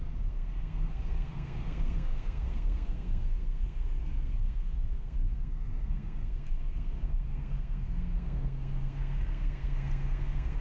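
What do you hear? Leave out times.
A BMW's engine and road noise heard from inside its cabin at track speed: a heavy, steady low rumble with the engine note stepping up and down.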